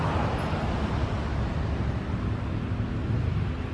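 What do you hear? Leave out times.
Airliner turbofan engines running on the ground as the jets taxi: a steady low rumble with a broad rushing hiss.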